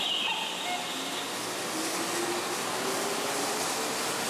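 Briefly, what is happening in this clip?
Keihan 6000 series electric train, an older non-VVVF set, starting away from the platform.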